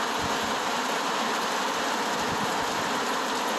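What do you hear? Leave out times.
Heavy rain pouring down: a steady, loud hiss of falling rain with many small drop impacts.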